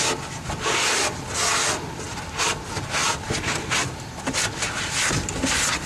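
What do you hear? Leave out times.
A towel rubbed back and forth over the riveted seam of an aluminum boat hull in repeated, irregular scrubbing strokes, wiping off the brake cleaner to leave the seam dry.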